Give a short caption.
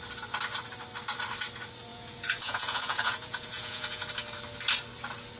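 Screwdriver work and small metal screws and parts clicking and clinking as the heated build platform of a 3D printer is unscrewed and lifted off, over a steady hiss.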